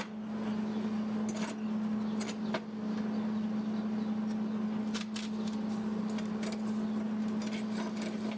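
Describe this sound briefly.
A steady low machine hum, with clinks and knocks of steel pieces and tools being handled on a steel welding table.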